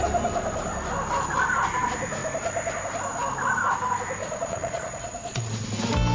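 Outdoor animal sounds: bird calls repeating about every two seconds over a steady high-pitched insect trill. A loud low hum comes in near the end.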